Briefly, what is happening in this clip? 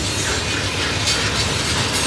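Double-stack intermodal freight train rolling by: steady rumble and clatter of the well cars' wheels on the rails, with a few faint wheel squeals.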